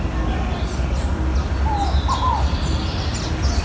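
Birds calling: short arched whistled notes recurring in small groups, with fainter high chirps, over a steady low rumble.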